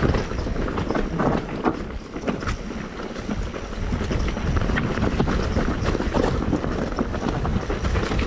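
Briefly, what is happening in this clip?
Electric mountain bike riding down a rough dirt trail: tyres rolling over dirt and stones, with a continuous dense clatter of the chain and frame rattling over the bumps.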